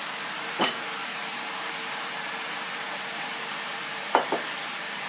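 Steady background hum with a faint steady tone. A single sharp, ringing clink of glassware comes about half a second in, and two quick knocks about four seconds in.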